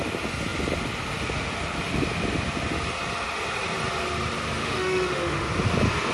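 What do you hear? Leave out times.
Diesel engine of a Hyundai dump truck running as the truck drives slowly over rough dirt.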